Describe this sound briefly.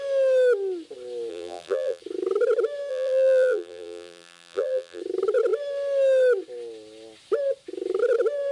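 Caged puter dove (domesticated ringneck dove) cooing loudly.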